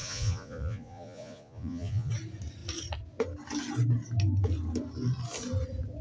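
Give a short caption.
Steel ladle stirring thick, soupy khichdi in a steel pot: irregular wet sloshing and scraping.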